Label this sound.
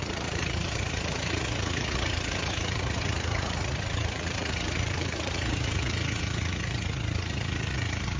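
boat engine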